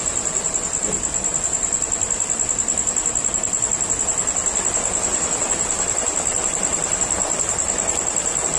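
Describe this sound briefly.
A cricket trilling steadily at a high pitch.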